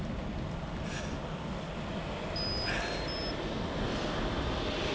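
Wind and road rumble on a bicycle-mounted action camera, with a school bus's engine coming up from behind to overtake, growing louder near the end. A few short high tones sound about halfway through.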